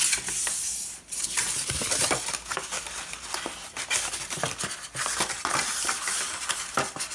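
Sturdy printed paper being folded along scored lines and bent into a box by hand: irregular crinkles, creases and rustles.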